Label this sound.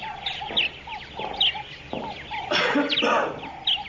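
bird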